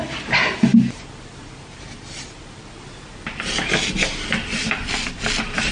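A couple of sharp knocks in the first second, then, from about three and a half seconds in, a run of short scratchy rubbing strokes as a paint roller is handled.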